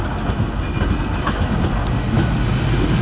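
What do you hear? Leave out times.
Freight train's open box wagons rolling past close by, with a continuous wheel rumble and clatter.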